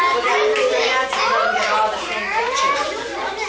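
A group of young children's high voices talking and calling out at once, overlapping so that no single speaker stands out.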